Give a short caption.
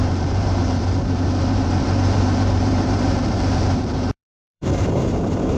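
Motor boat running steadily under way: a continuous low engine hum mixed with the rush of the wake along the hull and wind on the microphone.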